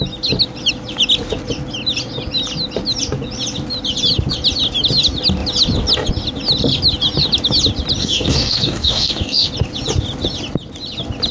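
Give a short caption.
A brood of day-old chicks peeping without a break, many short high chirps overlapping, with frequent soft knocks and scuffs close to the microphone.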